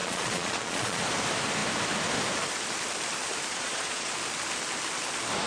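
Waterfall close by, a steady rushing of falling water with no break. The low end drops a little about two and a half seconds in.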